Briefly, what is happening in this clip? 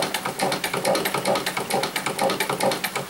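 Hand-cranked Singer 66 sewing machine being turned by its hand crank: the mechanism gives a faint, rapid, even clicking.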